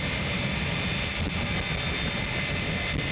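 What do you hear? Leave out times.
Jet engine of a jet-powered 1957 Chevy semi truck running with a steady turbine whine under a loud roar as it shoots flames.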